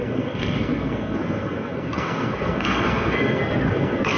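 Indoor sports-hall ambience: a steady murmur of the hall, broken by a few sudden noises, the loudest a sharp knock near the end.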